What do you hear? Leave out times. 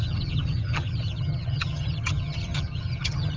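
Chicks peeping in a constant many-voiced chorus of short falling chirps. A few sharp clicks or taps sound now and then over a steady low hum.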